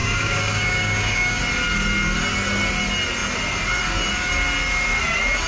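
F3 four-channel RC toy helicopter hovering: its electric motors and rotors give a steady high whine, dipping slightly in pitch near the end.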